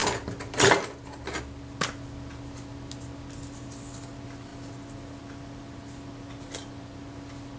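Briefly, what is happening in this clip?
Hands handling small objects on a workbench while dabbing adhesive with a toothpick.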